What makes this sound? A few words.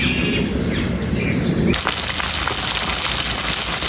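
birds, boiling pot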